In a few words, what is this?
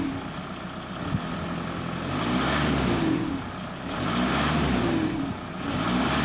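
car exhaust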